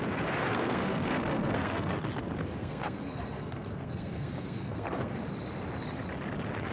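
Wind buffeting the microphone of a moving vehicle on a dirt road: a loud, steady rush with uneven gusts. A faint, wavering high whine comes in about two and a half seconds in and drops out near the end.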